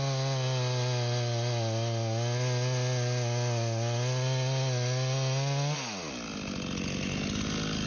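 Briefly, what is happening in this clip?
Stihl MS311 two-stroke chainsaw cutting into an elm trunk, the engine's pitch rising and dipping as the chain bites.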